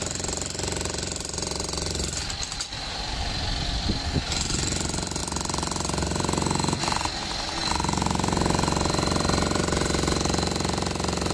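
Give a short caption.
Bosch GSH 11 E electric demolition hammer chiselling into concrete, its rapid hammering running almost without pause and changing briefly a few times as it bites into the slab.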